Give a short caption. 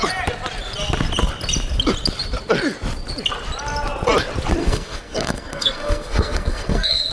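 A basketball dribbled and bouncing on a hardwood gym floor during play, with voices echoing in the large hall.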